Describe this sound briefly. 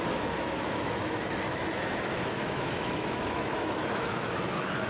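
Several go-kart engines running steadily as the karts lap an indoor track hall, a continuous dense drone with a faint whine.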